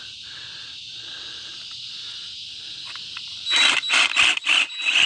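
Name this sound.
reciprocating saw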